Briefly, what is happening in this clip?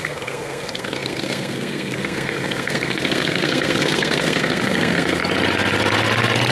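Motorcycle engines and road noise while riding in a group.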